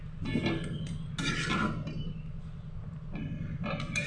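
Metal spatula scraping and stirring marinated chicken drumsticks in a metal kadai, in about four short strokes, over a steady low hum.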